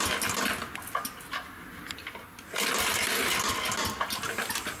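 Honda lawn mower being pull-started: two pulls on the recoil starter, a second or so of cranking each, about three seconds apart, and the engine does not catch.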